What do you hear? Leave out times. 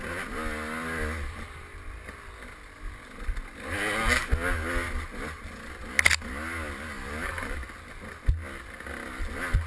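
KTM 200 XC two-stroke dirt bike engine revving up and down over and over under hard trail riding.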